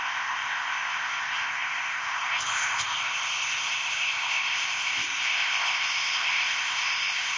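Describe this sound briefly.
Hallicrafters S-38 shortwave receiver's speaker giving out steady band static and hiss with a low hum underneath, tuned to an empty stretch near the 80-meter ham band.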